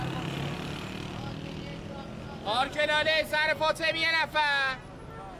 Tehran Province, Tehran, District, N Kargar, No., Iran - Taxi drivers asking for passengers